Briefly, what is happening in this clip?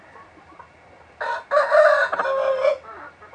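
Chickens calling: a string of loud calls, some clear and pitched and some harsh, with a short pause between each.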